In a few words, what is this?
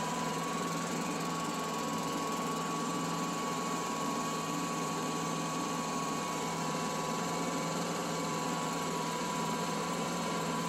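lawn mower engine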